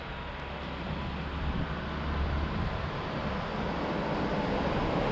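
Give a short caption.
A car passing on the street.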